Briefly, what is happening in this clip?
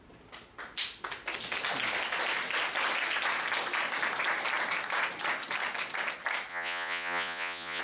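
Audience applauding.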